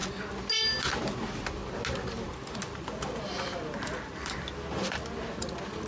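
Tweezers prying at the plastic scissor mechanism under a removed laptop key, making scattered small plastic clicks and ticks against the keyboard.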